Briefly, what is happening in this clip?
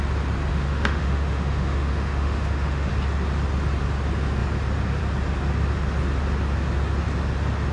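A steady low droning hum with an even background noise that does not change.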